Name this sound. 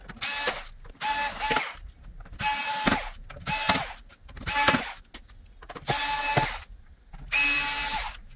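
electric screwdriver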